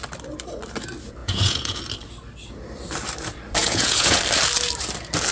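A plastic bag of dried chickpeas crinkling as it is handled and emptied into a wooden bowl. There are light clicks in the first second or so, then louder crinkling from about four seconds in, lasting a second and a half.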